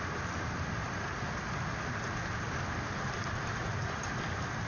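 Steady rain falling during a thunderstorm, a continuous hiss of drops, with a couple of sharp drop ticks about three and a half and four seconds in.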